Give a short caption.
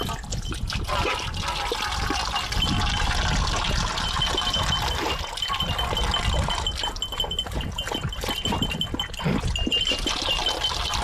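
A bird dog's collar bell tinkling on and off as the dog laps water from a bowl.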